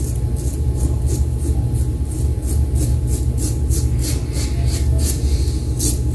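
Double-edge safety razor (the 'Merica razor with a Dorco blade) cutting through several days' heavy stubble in short strokes: a quick run of faint scratchy rasps, about four a second.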